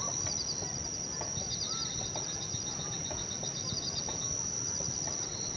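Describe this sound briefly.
Forest ambience of animal calls.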